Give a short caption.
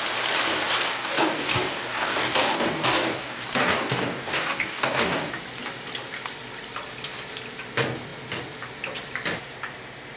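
Corn tortilla wedges deep-frying in a commercial fryer.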